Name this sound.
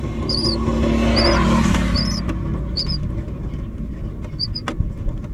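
baby birds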